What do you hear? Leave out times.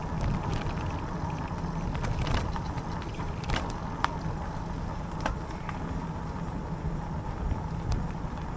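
Low rumble of an e-bike riding down a bumpy, rough lane, with scattered small knocks and rattles from the bike over the bumps.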